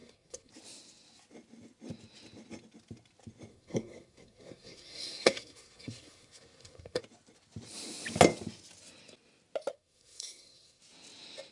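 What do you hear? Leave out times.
Irregular metallic clicks and knocks of a rotary hammer's aluminium gear housing and its internal crank parts being handled and shifted while they are lined up to seat together.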